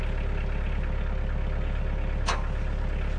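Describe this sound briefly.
Kioti compact tractor's diesel engine idling steadily behind a Woodland Mills WC68 PTO wood chipper. Several sharp metal clanks come through the idle as the chipper's infeed hopper and discharge chute are set up.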